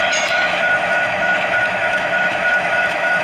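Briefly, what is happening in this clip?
Model commuter train running steadily past on layout track: a continuous rolling and motor hum.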